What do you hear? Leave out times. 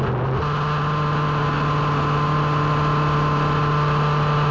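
The small two-stroke engine of a 1/5-scale gas RC buggy running hard at a high, steady pitch.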